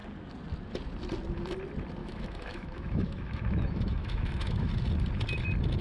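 Wind buffeting the microphone while riding across pavement: a low, unsteady rumble growing a little louder, with scattered clicks and rattles.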